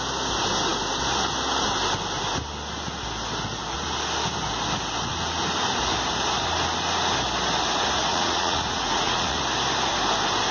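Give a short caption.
Steady rushing of a waterfall: a wide cascade of many small falls pouring over a rock ledge into a pool.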